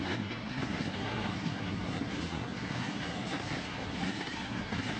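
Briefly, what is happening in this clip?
Long diesel-hauled intermodal freight train rolling past at speed: a loud, steady rumble of steel wheels on rail, with a continual clickety-clack as wagon wheels cross rail joints. The last locomotives give way to container and flat wagons.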